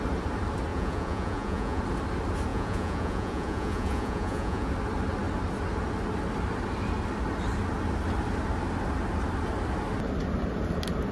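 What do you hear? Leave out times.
Steady airliner cabin noise in flight, a constant hum of engines and airflow.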